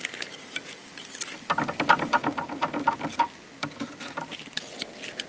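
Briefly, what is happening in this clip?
Palette knife mixing paint on a palette.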